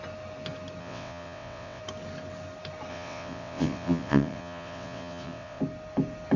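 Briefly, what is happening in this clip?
Soft-faced mallet gently tapping an aluminium piston to seat it in a lathe chuck.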